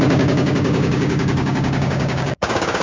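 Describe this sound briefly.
Fully automatic firearms firing long, rapid bursts, shot following shot, broken by several short pauses between bursts.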